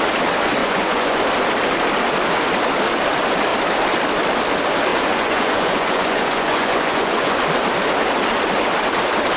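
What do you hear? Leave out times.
Mountain river rushing through white-water rapids over boulders: a steady, unbroken rush of water.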